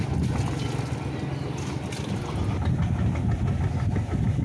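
Tractor engine idling with a low, steady hum under a noisy background, with a few sharp clicks and knocks.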